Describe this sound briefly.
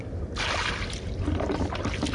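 Shallow muddy water splashing and sloshing as a wading person's hands and feet move through it.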